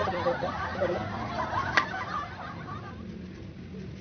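A person snickering and chuckling under their breath, dying away after about three seconds, with one sharp click about two seconds in.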